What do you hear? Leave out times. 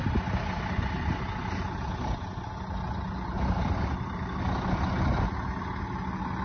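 Heavy diesel truck engine idling steadily.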